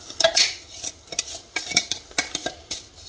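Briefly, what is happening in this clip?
Spatula scraping thick peanut sauce out of a jug: scattered light scrapes and clicks.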